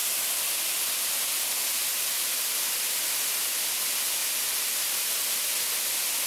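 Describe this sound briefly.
A broad waterfall pouring over a rock ledge into its pool: a steady, loud rush of falling water with a strong hiss.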